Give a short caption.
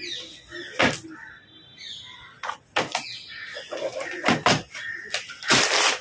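Crinkling and rustling of a clear plastic suit bag and paper catalogue pages being handled.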